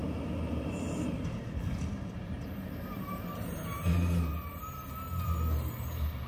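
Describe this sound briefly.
WhiteGMC Amrep Octo automated side loader garbage truck working close by: its diesel engine runs and revs up and down, and its air brakes hiss several times as it stops and starts.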